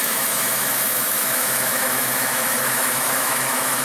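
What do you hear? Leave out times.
Allison 250 B17C turboprop engine and propeller of a small aircraft running at taxi power, a steady turbine whine over propeller noise.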